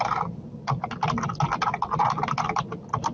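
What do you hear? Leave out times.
Computer keyboard being typed on: quick runs of key clicks.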